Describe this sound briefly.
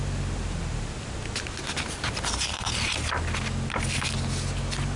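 Paper pages of a CD booklet being turned by hand.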